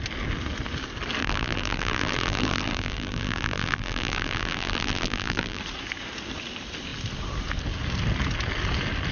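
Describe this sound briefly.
Trek Remedy mountain bike descending a loose gravel and stone trail at speed: the tyres crunch over the stones and the bike rattles with frequent small knocks.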